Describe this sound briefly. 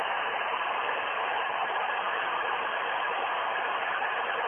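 11 m CB radio receiver giving out steady static hiss from its speaker, with no station coming through.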